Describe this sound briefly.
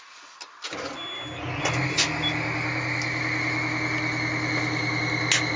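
A few switch clicks.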